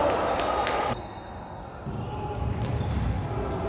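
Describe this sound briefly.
Echoing sports-hall sound of a futsal game: the ball being kicked and bouncing on the hard court as sharp knocks, and players' shouts.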